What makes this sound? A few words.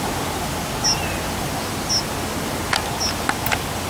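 bird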